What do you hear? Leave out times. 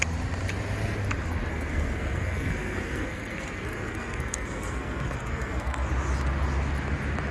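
Street traffic: a motor vehicle's engine running close by.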